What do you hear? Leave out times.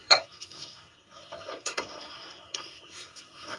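Metal ladle stirring a thick masala in an aluminium cooking pot, scraping and clinking against the pot's sides in irregular knocks.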